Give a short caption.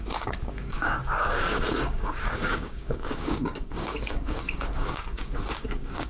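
Close-miked biting and crunching of a block of ice topped with frozen passion fruit pulp, chewed with a dense run of sharp cracks and crackles.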